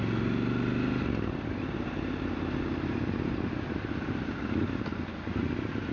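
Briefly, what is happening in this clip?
Triumph Scrambler 1200 XC's 1200 cc parallel-twin engine, heard from the rider's seat while riding in city traffic.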